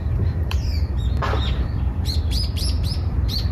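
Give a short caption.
Small birds chirping.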